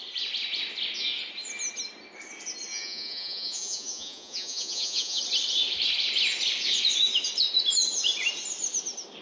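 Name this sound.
songbird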